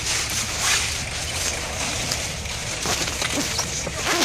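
Scania OmniLink CL94UB city bus heard from inside the passenger cabin while under way: a steady low engine and road rumble with a few faint clicks.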